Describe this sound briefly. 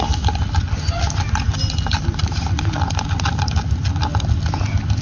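Irregular light ticks and scratches against a plastic tub, over a steady low rumble.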